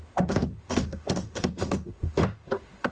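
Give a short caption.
Metal hand tools clinking and knocking.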